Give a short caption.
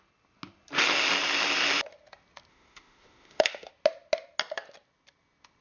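Electric hand blender's chopper attachment mincing onion in pulses.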